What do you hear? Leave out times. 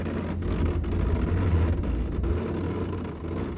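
Four-wheel-drive vehicle's engine running hard with a steady low drone.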